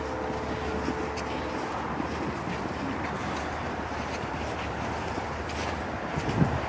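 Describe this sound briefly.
Steady outdoor background noise with faint footsteps on snow as a person walks.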